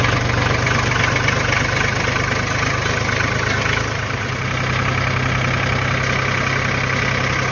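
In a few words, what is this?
tractor engine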